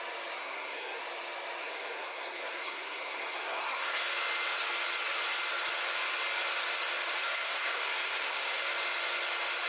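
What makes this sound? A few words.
lathe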